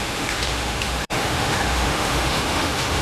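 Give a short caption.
Green beans, onion and chili stir-frying in a frying pan, with sliced meat and teriyaki sauce added later: a steady sizzle with scattered small pops and ticks.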